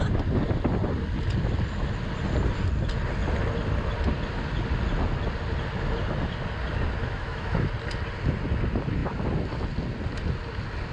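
Wind buffeting on the microphone of a handlebar-mounted camera on a bicycle riding fast, a steady low rumbling rush.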